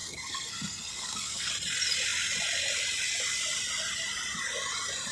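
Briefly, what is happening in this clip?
Wind buffeting the microphone and road noise while riding a two-wheeler through city traffic.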